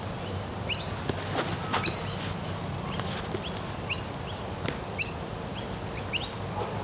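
A bird calling repeatedly in short, sharp notes, about one a second, over a steady low hum. A few faint knocks come in between the calls.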